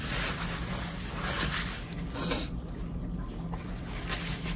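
Soft chewing and mouth sounds of people eating potatoes and creamed corn, over a low steady hum.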